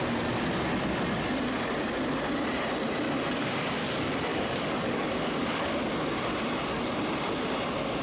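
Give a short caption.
Freight train of container flatcars passing close by at speed: a loud, steady rumble of wheels on rail with the clatter of wheels crossing rail joints.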